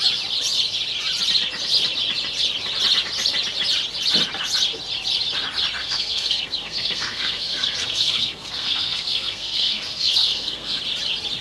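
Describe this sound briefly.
A dense chorus of small birds chirping without a break.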